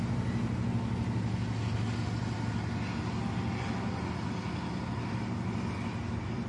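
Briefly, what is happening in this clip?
Diesel passenger train locomotive running with a steady low rumble.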